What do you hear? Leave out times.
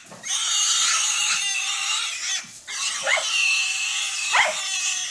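Wild boar squealing in distress while dogs attack it.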